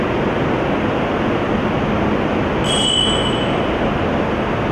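Steady background hiss with no speech, and a brief faint high ring about three seconds in.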